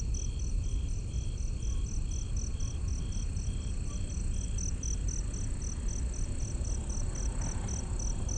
都會園路, Xitun Dist., Taichung City - Insects
Insects sound, Traffic sound, Binaural recordings, Sony PCM D100+ Soundman OKM II
Xitun District, 都會園路, 9 October 2017